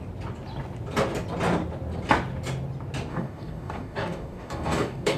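Push-pin fasteners along the top of a Jeep Wrangler JK's grille being prised up and popped off with a flathead screwdriver: a series of irregular short clicks and scrapes, the sharpest about two seconds in.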